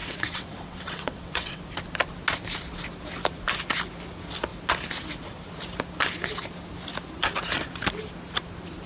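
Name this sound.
playing cards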